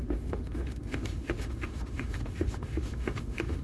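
Metal spoon clinking and scraping against a stainless steel bowl while stirring thick rice-flour batter, an irregular run of quick taps, about three or four a second.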